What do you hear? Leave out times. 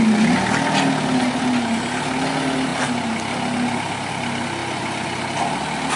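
Truck-mounted forklift's engine running.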